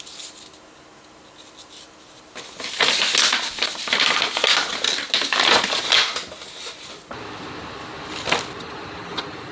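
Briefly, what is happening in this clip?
Clear plastic cookie bags crinkling as they are handled and folded shut, with paper gift bags rustling and light taps.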